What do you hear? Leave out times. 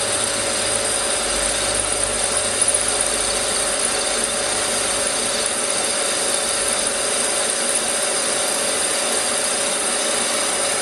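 Bridgeport milling machine running, its drill cutting a hole in a cast cylinder cover: a steady motor and spindle hum with the noise of the cut.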